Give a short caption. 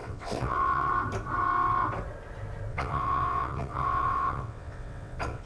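Cricut Maker cutting machine at work, its motors whirring in short, steady-pitched bursts, often two in a row, with small clicks between them.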